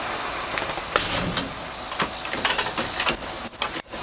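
1981 Ford F100's 5-liter carbureted V8 idling, heard from inside the cab. Several sharp clicks and knocks come from the door panel and window hardware being handled.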